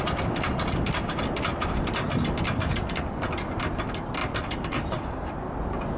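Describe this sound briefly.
Hydraulic trolley jack being pumped by its handle to raise a car.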